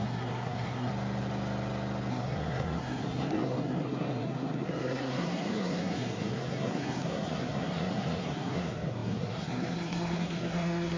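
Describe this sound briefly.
1977 GMC truck's carbureted engine running steadily on choke just after a cold start, heard from inside the cab.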